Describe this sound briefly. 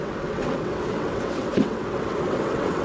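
Honeybees buzzing steadily around an open hive, broken by a handful of sharp clicks and knocks.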